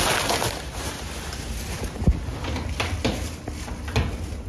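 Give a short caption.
Scattered sharp knocks and clicks of footsteps and handling over a low steady rumble.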